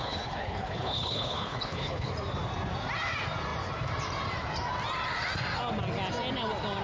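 Volleyball rally in a large hall: ball hits and bounces, with a sharp impact about five and a half seconds in, over a constant din of players' and spectators' voices, with shouts in the middle of the rally.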